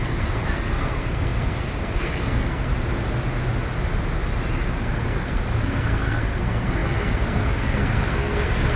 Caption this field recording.
MRT station, On the platform waiting, (Sound and Taiwan -Taiwan SoundMap project/SoundMap20121129-13), Binaural recordings, Sony PCM D50 + Soundman OKM II